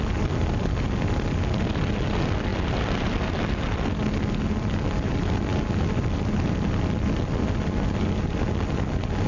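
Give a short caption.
DJI Phantom 2 quadcopter's electric motors and propellers running steadily, recorded by the GoPro Hero3 carried on the drone, with wind across the microphone.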